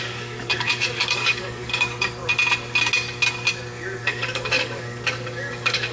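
Hand ratchet clicking in short quick runs, with sharp metal clinks, as the intake manifold bolts are run in on a Detroit Diesel Series 60 engine. A steady low hum runs underneath.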